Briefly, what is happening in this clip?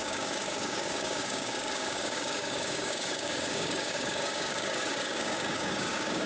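Ariens snowblower engine running steadily as the machine clears and throws snow.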